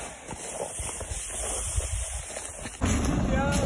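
Low, uneven rumble of wind and handling noise on a phone microphone while walking through undergrowth. The sound changes abruptly about three seconds in, after which faint voices are heard.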